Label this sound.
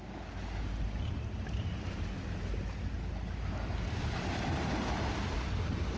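ocean waves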